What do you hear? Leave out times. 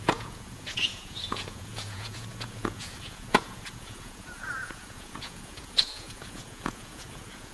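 Tennis ball struck by racket strings and bouncing on a hard court during a singles point: a serve.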